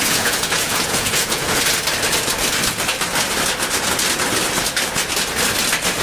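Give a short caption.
Heavy rain mixed with hail pelting a wet concrete roof terrace: a dense, steady hiss full of small sharp ticks from hailstones striking.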